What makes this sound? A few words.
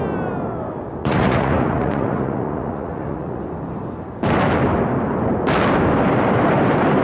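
explosions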